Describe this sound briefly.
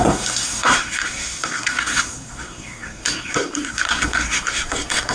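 Hand screwdriver working small screws out of the Honda Motocompacto's plastic headlight housing, with irregular light clicks and scrapes and a few louder knocks of hard plastic being handled.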